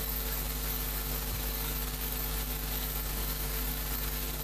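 Steady background hiss with an electrical mains hum and a faint high whine. There is one faint low bump about one and a half seconds in.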